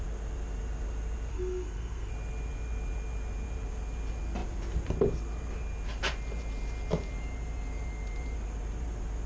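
Steady low hum and hiss of room background noise, with three or four light knocks and taps about halfway through, the second one the loudest.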